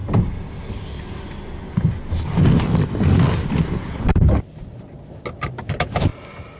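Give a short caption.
A person climbing into a car's driver's seat: scattered knocks and clicks, with rustling of clothes and seat, heard from inside the cabin.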